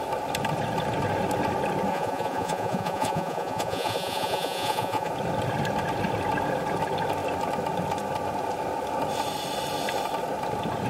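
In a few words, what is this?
scuba regulator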